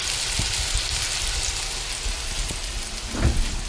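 Spanish mackerel fillets frying in butter and garlic in a pan, a steady sizzling hiss with faint crackles. A louder bump comes about three and a half seconds in.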